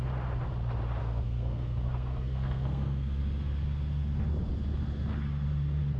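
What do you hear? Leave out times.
Motorcycle engine running steadily as the bike climbs a winding mountain road, its pitch shifting with the throttle.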